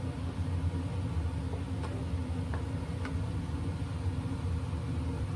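Eggplant being stir-fried in a nonstick frying pan with a wooden spatula: a few sharp clicks of the spatula against the pan, over a steady low mechanical hum.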